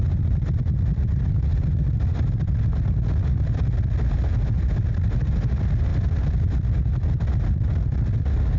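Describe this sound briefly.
Car driving at speed: a steady low rumble of road and wind noise.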